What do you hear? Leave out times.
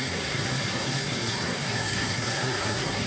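Corded electric dog-grooming clippers running with a steady hum as they shave the fur under a dog's paw pads.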